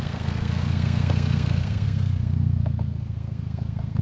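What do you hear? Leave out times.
Off-road 4x4 engine running under load at crawling speed over a rocky trail. It swells a few times, with scattered clicks and scrapes of rock under the tyres.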